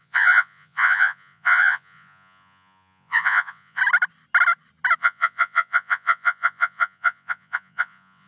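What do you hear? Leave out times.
Turkey call run as a series of hen yelps.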